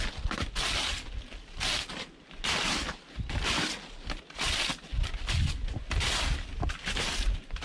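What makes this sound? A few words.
sweeping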